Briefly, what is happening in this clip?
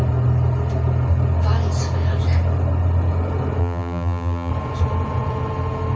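Tram running along its tracks: a steady low rumble.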